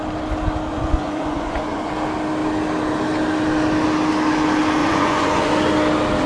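Street traffic: cars driving past on the road alongside, their tyre and engine noise swelling to its loudest a little past the middle. Under it runs a steady hum that stops about three-quarters of the way through.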